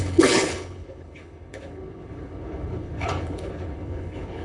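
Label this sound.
metal handling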